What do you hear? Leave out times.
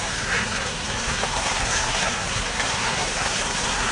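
Small engine running with a steady, even hum, alongside faint splashing of sea water at the boat's side.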